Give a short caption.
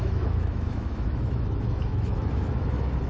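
Street traffic: a steady low rumble of road vehicles.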